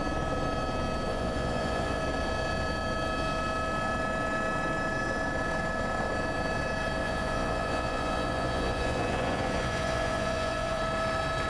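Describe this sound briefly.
Helicopter engine and rotor noise heard from inside the cabin: a steady loud din with a high whine.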